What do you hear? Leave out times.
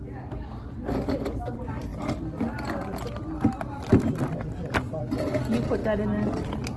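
Voices talking in a restaurant.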